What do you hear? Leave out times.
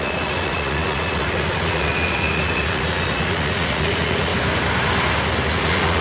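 Freight trains pulled by diesel locomotives crossing two bridges: a steady low rumble and drone that grows slowly louder.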